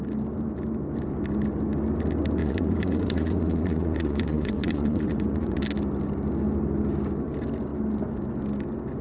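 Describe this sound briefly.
Expedition vehicle driving on a rough gravel track: steady engine drone and tyre rumble.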